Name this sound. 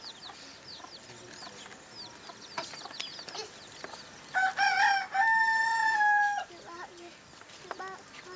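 rooster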